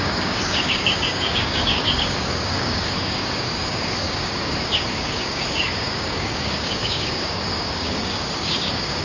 桃米巷, 桃米里, Puli Township - Birds singing
Birds singing, Traffic Sound
Zoom H2n MS+XY